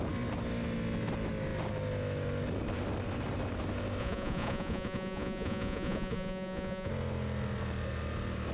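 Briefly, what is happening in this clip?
Ducati SuperSport 939's L-twin engine running under way, its note shifting with the throttle.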